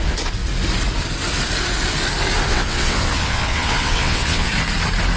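Steady, loud noise of motor vehicle engines running on the road, with a low, even rumble; a faint steady engine note comes in near the end.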